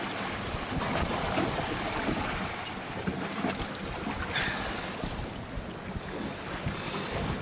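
Wind buffeting the microphone over the wash of sea water around a fishing boat, with a few brief sharp knocks.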